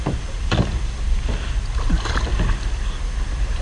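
Kayak paddles working in shallow, muddy water: a couple of sharp knocks in the first second, then fainter knocks and splashes over a low rumble.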